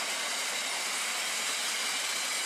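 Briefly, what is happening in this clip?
Freightliner Class 66 diesel locomotive passing at speed with a stone train, its engine tone falling slightly as it goes by.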